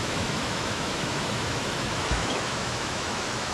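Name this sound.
stream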